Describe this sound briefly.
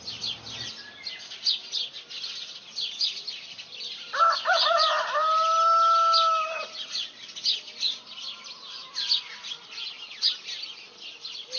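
Small birds chirping steadily.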